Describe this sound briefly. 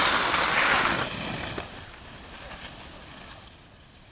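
Skis sliding and scraping over hard-packed snow, with wind rushing over the phone's microphone as the skier gathers speed.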